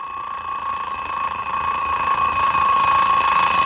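Twin-bell alarm clock ringing continuously, fading in from silence and growing steadily louder.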